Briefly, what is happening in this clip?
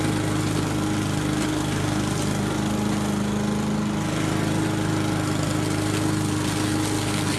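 Honda walk-behind lawn mower's four-stroke engine running steadily under load as the mower cuts through grass and fallen leaves.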